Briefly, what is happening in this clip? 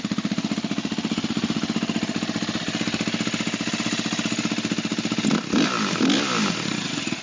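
A 2008 KTM 450 SX-F's single-cylinder four-stroke engine cold-starting.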